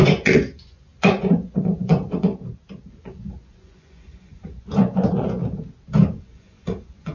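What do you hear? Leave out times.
Chrome shower-head fitting clicking and rattling against the metal shower pipe as it is twisted onto the threads, in about five bursts of rapid clicks with short pauses between.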